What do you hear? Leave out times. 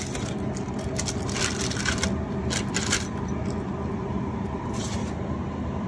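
A metal spoon clinking and scraping against a glass bowl as roasted potato chunks are tipped in and mixed with a mayonnaise dressing.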